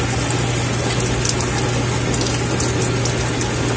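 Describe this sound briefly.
Consul CWE13AB 13 kg top-load washing machine filling: water spraying and pattering into the nearly empty drum as a steady, even splash, over a steady low hum.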